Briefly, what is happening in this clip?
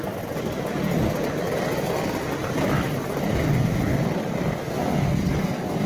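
A pack of motocross dirt bikes' engines running together in a loud, continuous din as the bikes queue past.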